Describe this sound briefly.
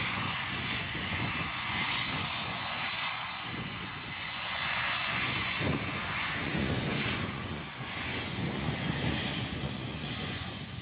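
Condor Boeing 767-300ER twin jet engines running as the airliner moves along the runway: a loud, steady rumble with a thin, high whine held above it.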